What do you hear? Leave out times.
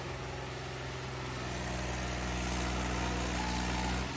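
Mahindra B 275 DI tractor's diesel engine revving up and down over and over under load, as the tractor tries to drive itself out of being stuck in deep mud and water.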